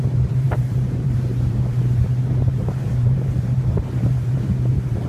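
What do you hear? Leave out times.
Boat engine running steadily with a constant low drone as the boat crosses the water, with water rushing past and wind gusting on the microphone.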